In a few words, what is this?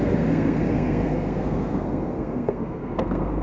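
backhoe loader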